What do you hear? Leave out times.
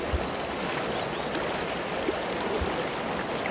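Steady rushing of a shallow, fast-flowing river running over a stony bed.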